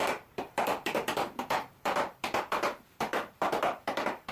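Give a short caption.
Hand staple gun firing staples through flashing tape into a wooden window frame.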